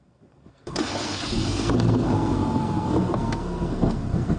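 Hyundai i10's 1.1-litre four-cylinder engine running steadily, cutting in abruptly about a second in after a moment of near silence.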